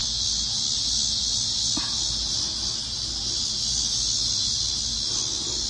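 Steady, high-pitched chorus of insects, a continuous even drone that does not change.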